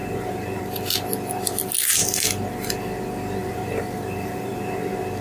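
Banana being peeled by hand: a few small clicks as the stem end is snapped open, then a short tearing rip of the peel about one and a half seconds in, and one last click about a second later.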